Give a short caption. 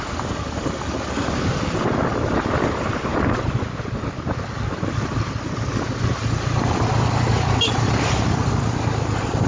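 Motorcycle engine running as the bike rides along, with wind buffeting the microphone in gusts.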